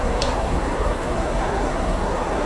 Morasko nature reserve - against the tree
recorder touching the trunk of a tree so the vibrations of the tree get picked up as well. the tree is pressing against another tree and you can hear the rubbing of branches and the patting of the trunk (roland r-07)